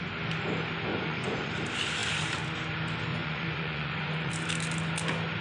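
Masking tape crinkling as it is handled and peeled off the painted tin snip blades, in two short rustling spells about one and a half and four and a half seconds in, over a steady low hum and hiss.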